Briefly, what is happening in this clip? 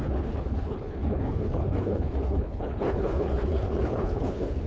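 Toei 5300 series train's Mitsubishi GTO-VVVF inverter and traction motors heard from inside the car.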